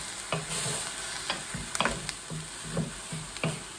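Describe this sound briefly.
Wooden spoon stirring and scraping minced aromatics frying in a stainless steel skillet: a light sizzle with many small taps and scrapes of the spoon on the pan.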